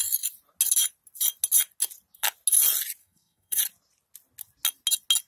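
Metal spoon scraping and clinking against the inside of a stone mortar in a quick, irregular run of short strokes, scraping mashed salsa down from the sides.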